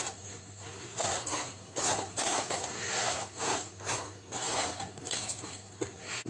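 Silicone spatula pressing and scraping crushed Oreo cookie crumbs mixed with melted butter into a parchment-lined pan: soft, irregular scraping strokes, about two a second.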